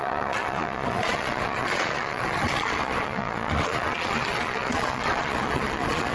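Ice hockey practice ambience in a rink: a steady rush of noise with scattered sharp clacks of hockey sticks and pucks striking, at irregular intervals.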